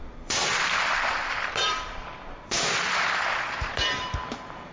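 Two shots from a suppressed scoped bolt-action rifle, about two seconds apart, each with a long echoing tail. Each shot is followed about a second later by the ring of the bullet striking a steel target downrange.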